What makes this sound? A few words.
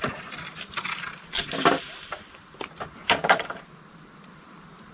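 handling objects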